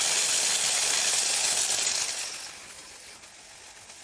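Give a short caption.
Saachi espresso machine's steam wand venting steam as the steam knob is opened, a loud steady hiss that starts suddenly.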